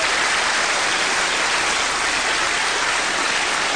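Large crowd applauding and cheering in a dense, steady din.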